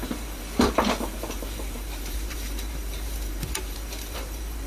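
Light handling sounds: a soft knock about a second in, a few small clicks after it, and one sharp click near four seconds, over a low steady hum.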